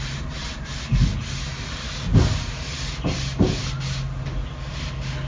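Felt whiteboard eraser rubbed in quick strokes across a whiteboard, wiping off writing, with four short dull knocks along the way.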